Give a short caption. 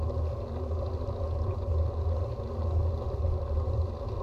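Bicycle riding noise: a steady low rumble of wind and tyres on the road, with scattered light rattles and clicks from the bike.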